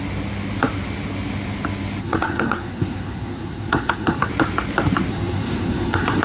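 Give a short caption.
A 2017 MacBook Pro knocking inside at the display hinge as the laptop is tilted from side to side.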